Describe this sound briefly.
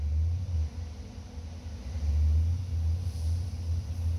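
Billet SMX V8 with a ProCharger centrifugal supercharger idling with an uneven low rumble on the engine dyno right after a full-throttle pull.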